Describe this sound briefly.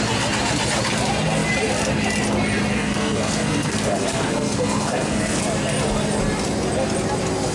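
Background talk of people around the cars.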